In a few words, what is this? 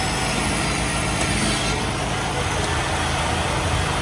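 motor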